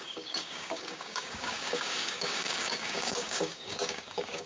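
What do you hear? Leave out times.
Woodworking hand tool striking a round log being hewn and debarked.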